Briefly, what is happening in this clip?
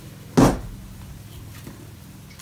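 Kitten mewing.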